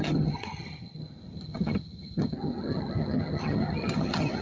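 Small ride-on vehicle rolling over pavement: a low rumble broken by several knocks and rattles as it bounces.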